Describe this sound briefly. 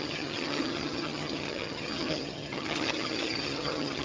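Yeti SB150 mountain bike riding fast down a flowy dirt trail: a steady rush of tyre and wind noise.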